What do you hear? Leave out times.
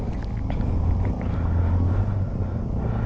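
Motorcycle engines running at low speed as two bikes ride slowly up a rough dirt trail, a steady low rumble.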